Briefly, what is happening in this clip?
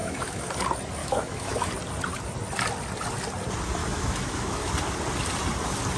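Shallow stream of water flowing steadily over stones, a continuous rushing.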